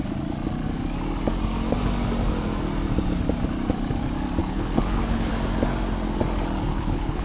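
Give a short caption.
Trials motorcycle engines running at low speed on a steep downhill trail, the throttle worked in short bursts with the pitch rising and falling.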